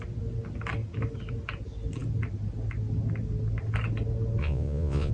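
Irregular, sharp plastic clicks and taps from handling a mechanical keyboard and its keycaps, over a steady low hum that swells in at the start.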